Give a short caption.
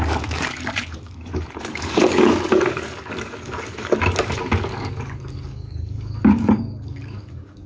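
Water sloshing and splashing in irregular bursts as live fish are handled in a bucket of water and tipped from a plastic basin into a plastic basket, the water pouring off.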